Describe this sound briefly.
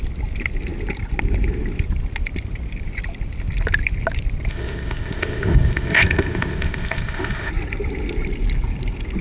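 Seawater sloshing and gurgling around a camera in a waterproof housing as it bobs at the surface and dips under, heard muffled, with irregular knocks and splashes.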